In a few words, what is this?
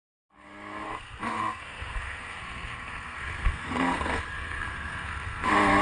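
dirt bike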